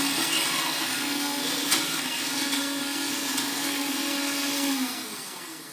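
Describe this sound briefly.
Electric mixer grinder grinding soaked chana dal into vadai batter.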